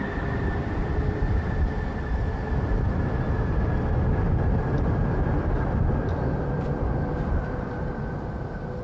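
Twin-engine widebody jet airliner rolling out down the runway just after touchdown: a steady, deep jet-engine roar with a thin whine that slowly falls in pitch as the aircraft slows, the roar easing off over the last few seconds.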